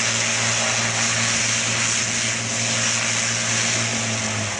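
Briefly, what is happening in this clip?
Avro Lancaster bomber's four Rolls-Royce Merlin V12 engines running steadily on the ground, propellers turning.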